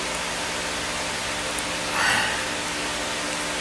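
A steady low hiss and faint hum, with one soft scrape a little past two seconds in, as a wire loop tool is pulled through oil-based modelling clay.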